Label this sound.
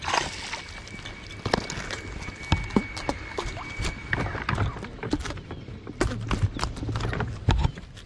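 fish splashing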